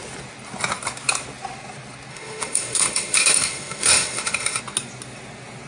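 Light metallic clicks and taps as a small round metal tin is handled and its lid worked at, with a quick run of clicks about three seconds in and one sharper click a second later.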